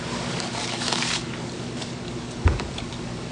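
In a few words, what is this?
cardboard packaging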